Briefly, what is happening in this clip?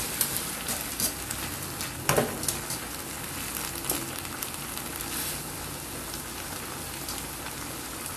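Fish paksiw simmering in a pan, the vinegar sauce sizzling and bubbling steadily as it cooks down on medium heat. Metal tongs click and knock against the pan and fish now and then.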